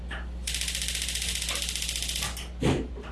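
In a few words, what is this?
gas stove igniter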